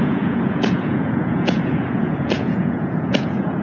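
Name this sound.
jumping jacks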